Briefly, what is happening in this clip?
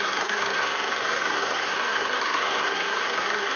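A steady mechanical running noise: an even clatter and hiss with a constant high whine.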